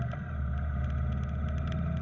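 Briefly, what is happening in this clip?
Motorcycle engine running while riding in traffic, its pitch slowly rising and falling with speed, over steady road noise.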